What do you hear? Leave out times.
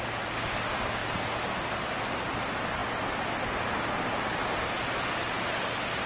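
Ocean surf heard from the shore as a steady wash of noise, with a low steady hum underneath.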